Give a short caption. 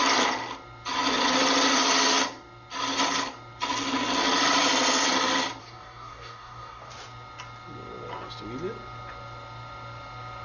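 Wood lathe spinning a dry cedar block while a hand-held turning tool cuts into it, over the lathe's steady low hum. The cutting comes in bursts: two short cuts.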